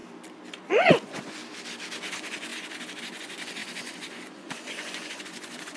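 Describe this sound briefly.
Close-miked eating sounds: wet mouth clicks and chewing.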